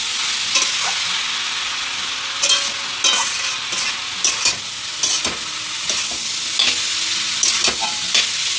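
Green jackfruit curry frying in a pan with a steady sizzle, while a spatula stirs it, scraping and knocking against the pan in about ten sharp clicks.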